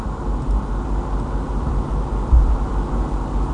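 Steady low hum with faint background noise, no speech: the recording microphone's room and electrical hum.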